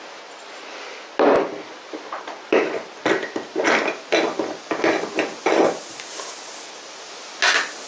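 A small glass jar handled on a wooden tabletop while its screw lid is twisted off, giving a string of knocks and clicks. A sharp knock about a second in, a quick run of clicks over the next few seconds, and two more knocks near the end.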